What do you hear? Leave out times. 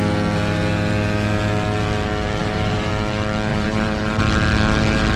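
Suzuki GSX-R150 single-cylinder motorcycle engine running steadily at high revs at highway speed, with wind noise over the microphone.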